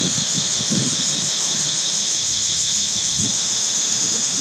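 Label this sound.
insects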